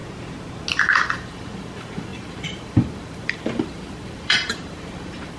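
Close-miked handling at a dinner plate: thick barbecue sauce squishing out of a glass bottle onto the plate about a second in, then a dull thump and a few sharp clicks as the bottle is set down and a knife and fork are picked up.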